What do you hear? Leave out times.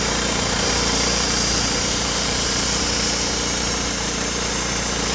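Homemade band sawmill with a 15-horsepower petrol engine running steadily under load, its fresh band blade sawing a cut half a metre wide through a log.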